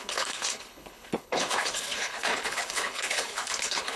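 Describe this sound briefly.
Paper rustling and crinkling with small plastic clicks and taps as toilet-paper-wrapped toy capsules are unwrapped and opened by hand.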